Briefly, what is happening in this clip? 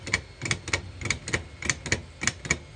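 3D-printed PLA clock escapement running on its spiral mainspring: the plastic escape wheel's teeth click against the pallet fork as the balance wheel swings, giving a steady, even ticking.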